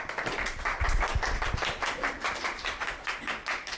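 Audience applauding: many quick, distinct hand claps, about six a second, with a couple of low thumps about a second in.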